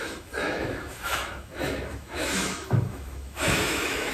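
A man breathing hard in quick, repeated breaths, about one or two a second, catching his breath after a set of burpees.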